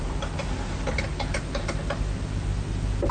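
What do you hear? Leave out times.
Light, irregular clinks and taps of mugs, spoons and jars at a kitchen counter as instant coffee is made.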